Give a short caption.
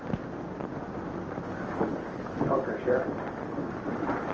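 Commotion on an old film soundtrack.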